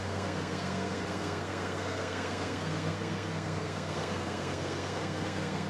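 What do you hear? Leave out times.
Hitachi EX455 excavator's diesel engine running under load while its Indeco hydraulic breaker hammers rock: a dense, continuous clatter over a steady engine drone.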